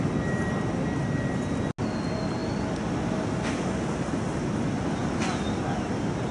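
Steady traffic noise of a busy city street, engines and tyres, with a few sharp knocks. The sound breaks off for an instant about one and a half seconds in.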